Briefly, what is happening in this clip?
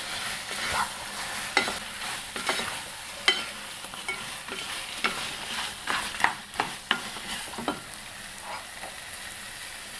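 Raw chicken pieces being stirred into a thick masala in a hot non-stick frying pan with a wooden spatula: a steady sizzle under frequent scrapes and knocks of the spatula on the pan.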